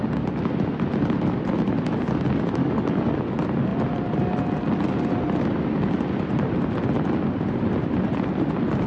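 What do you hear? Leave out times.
Large fireworks display at its height: a dense, unbroken barrage of overlapping booms and crackles.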